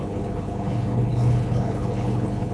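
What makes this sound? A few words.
aquarium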